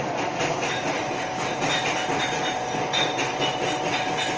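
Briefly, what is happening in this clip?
Shielded metal arc (stick) welding on a steel pipe: the arc's steady sizzling crackle, turning sharper and more irregular.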